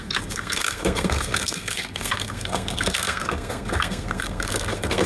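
Clear packing tape being pulled off a handheld tape-gun dispenser and pressed across a cardboard box to seal it: a run of irregular crackles and short rasps.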